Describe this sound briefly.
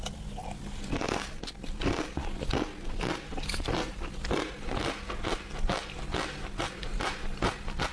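Matcha-coated ice crunched between the teeth close to the microphone.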